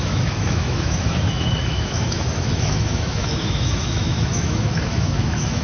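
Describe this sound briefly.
Outdoor woodland ambience: short, high, falling bird chirps repeated irregularly over a steady low rumble.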